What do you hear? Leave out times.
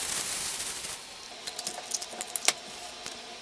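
Thin plastic bag crinkling as it is handled and twisted shut, in two stretches, with scattered sharp clicks and taps between them and a faint steady hum underneath.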